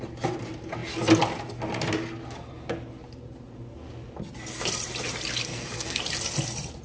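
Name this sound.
running water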